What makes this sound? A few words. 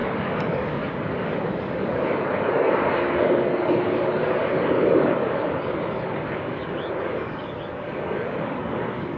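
airliner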